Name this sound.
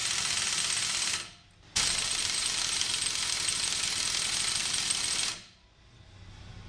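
impact wrench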